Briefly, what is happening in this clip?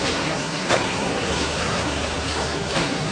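Radio-controlled racing trucks running on an indoor dirt track: a steady whirr of motors and tyres over a low hum, with a few sharp clacks.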